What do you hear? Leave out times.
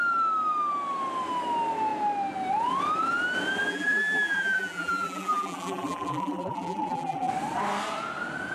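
Fire rescue truck sirens wailing.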